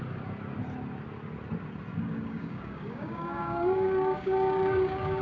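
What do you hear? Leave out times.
Procession trucks passing at a slow crawl with their engines running.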